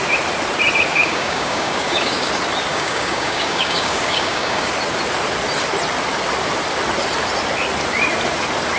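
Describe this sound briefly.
Steady rain falling on foliage.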